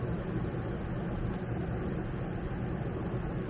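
RV rooftop air conditioner running in cool mode with its fan on high: a steady blowing hum, a bit noisy.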